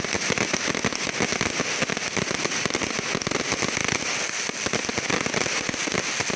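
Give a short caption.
Fireworks display going off in a dense, continuous barrage of crackling and popping bursts. A few whistles fall in pitch through it.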